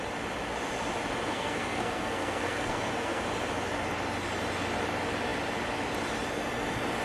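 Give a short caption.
Countertop electric blender running, grinding coconut with water into coconut milk.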